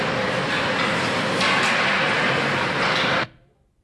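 Ice-rink practice noise from a video played over a hall's speakers: a loud, dense clatter and scrape of skates, sticks and pucks on the ice, which cuts off suddenly about three and a half seconds in.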